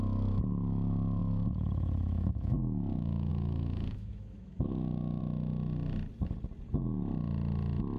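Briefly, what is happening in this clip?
Sundown Audio car subwoofer playing loud, deep bass whose notes repeatedly slide down in pitch.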